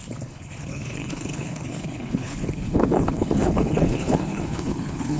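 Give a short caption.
A vehicle driving.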